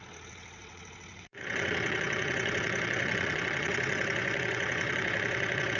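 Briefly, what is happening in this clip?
Shifeng SF244C compact tractor's diesel engine running steadily as it pulls a three-section cultivator through the soil.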